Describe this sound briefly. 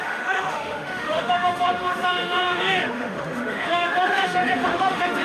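A man talking loudly into a handheld microphone over the chatter of a surrounding crowd.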